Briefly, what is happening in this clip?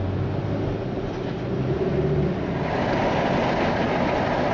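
Engine and road noise inside a moving car's cabin.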